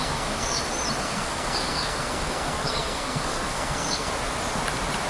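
Steady rush of running water in a forest gorge, with a small bird giving short high calls over and over, roughly once a second.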